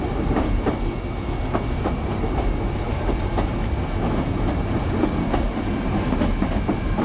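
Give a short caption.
Narrow-gauge passenger train running slowly, heard from on board. There is a steady rumble of wheels on rail with irregular clicks over the rail joints and points, and a thin steady high whine runs through it.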